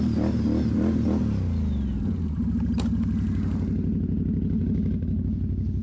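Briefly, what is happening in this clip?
Quad ATV engine revving up and down while riding, its pitch rising and falling repeatedly.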